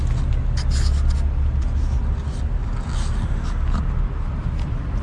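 Rubbing and scraping of a hand-held camera being moved about, in short scattered bursts about half a second in and again past the middle, over a steady low rumble.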